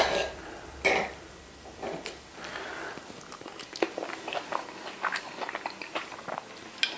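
A sharp clink of a knife and fork on a plate as a bite of eggs Benedict is cut, then a person chewing the mouthful, with many small irregular clicks.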